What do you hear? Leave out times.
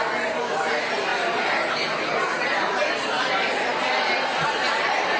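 Indistinct chatter of many people talking at once in a large room, a steady murmur with no single voice standing out.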